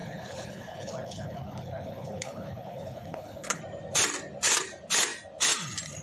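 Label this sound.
impact wrench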